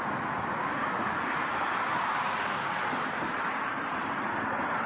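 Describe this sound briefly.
CTA Budd 2600-series rapid-transit train pulling into the platform and slowing to a stop.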